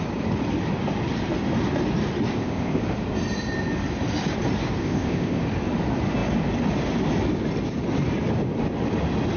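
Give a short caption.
Kansas City Southern freight train's cars rolling past at close range (gondolas, a covered hopper and boxcars): a steady loud rumble of steel wheels on rail with scattered clicks and clanks.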